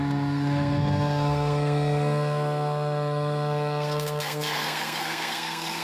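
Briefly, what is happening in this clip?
Portable fire pump engine revved up and held at a high, steady speed.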